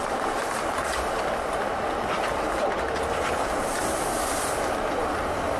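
Mercury Grand Marquis in motion on a snow-covered road, heard from inside the cabin: a steady rumble of tyres on packed snow with a few scattered knocks and clicks, and a brief hiss about four seconds in.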